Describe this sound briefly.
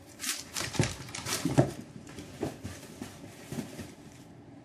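Egyptian Mau kitten scrambling and dashing off, its paws and claws making a quick run of scrabbling, rustling patters.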